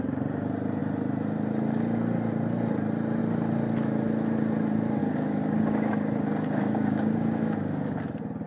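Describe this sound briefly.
2009 Honda 500 ATV's single-cylinder four-stroke engine running under throttle while being ridden, its pitch rising and falling with the throttle.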